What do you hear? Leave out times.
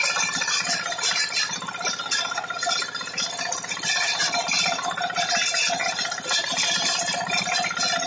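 BCS power tiller running steadily under load with its sugarcane stubble cutter attachment spinning, chopping cane stubble and trash with a continuous rattling clatter over a steady mechanical whine.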